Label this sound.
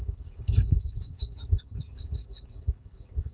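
insect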